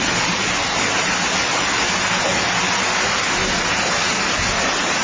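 Muddy floodwater pouring in under a closed door and running across a flooded floor, a steady rushing of water.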